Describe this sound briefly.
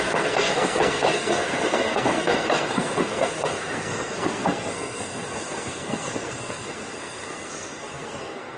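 Container freight train rolling away, its wagon wheels clattering over rail joints and points with short, high wheel squeals.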